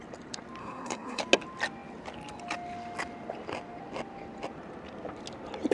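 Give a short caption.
Close-miked eating sounds: chewing and biting of noodle soup and dumplings, with scattered sharp clicks of utensils against a bowl.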